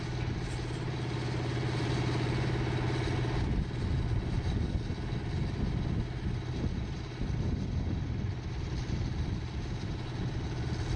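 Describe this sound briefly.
Diesel engine of a mobile hydraulic crane running steadily, powering the hydraulics as it lifts a steel roof truss.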